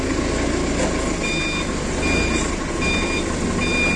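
Forklift reversing alarm beeping, a short high beep repeating a little more than once a second, starting about one and a half seconds in, over the steady hum of the forklift's engine as it backs away carrying a load.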